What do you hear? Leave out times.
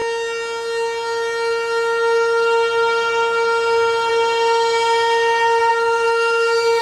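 ASC T-128 rotating outdoor warning siren sounding a steady alert tone, holding one pitch throughout. Its loudness swells and fades slowly as the rotating head turns.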